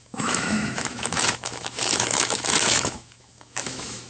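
A thin clear plastic bag crinkling as it is handled and opened, which breaks off shortly before the end, followed by a single sharp click.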